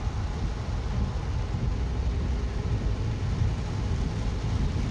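Steady noise inside a car driving through heavy rain: a low engine and road rumble with a hiss of rain and wet tyres on the road.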